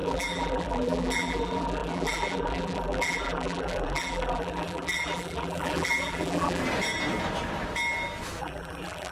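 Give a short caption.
GE 44-ton diesel locomotive pulling passenger coaches into a station.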